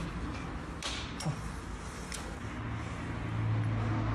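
Sharp metallic clinks of tools and parts against the engine's timing-chain area as the tensioner is fitted: one loud clink about a second in, two lighter ones shortly after. A steady low hum starts about halfway through.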